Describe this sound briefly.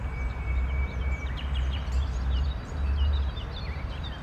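Small birds chirping and calling on and off over a steady low rumble.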